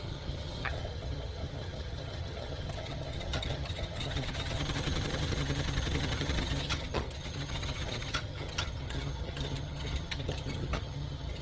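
Industrial sewing machine stitching canvas at a fast, even pace. It is loudest for about two seconds around three seconds in, then runs on more quietly, with a few sharp clicks.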